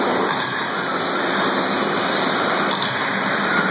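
Steady, even rushing noise of electric 1/10-scale 2WD racing buggies running on an indoor dirt track, their motors and tyres on the clay blending with the hall's background noise.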